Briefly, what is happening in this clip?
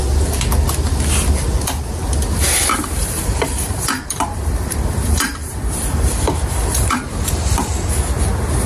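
Sharp metal clinks of a socket wrench and extension on the nuts of an intake manifold as it is bolted to the engine.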